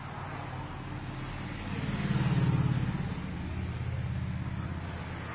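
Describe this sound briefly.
A motor vehicle driving past on the street.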